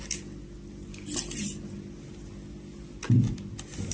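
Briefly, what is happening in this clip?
Handling noise from a plastic RC radio transmitter and its connect cable on a table: scattered light clicks and rustles.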